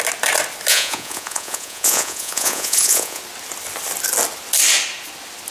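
Metallic clicks and knocks of an FN FAL rifle being loaded: a steel-cased cartridge going into the magazine and the magazine seating. About four and a half seconds in comes one louder, short clack from the rifle's action.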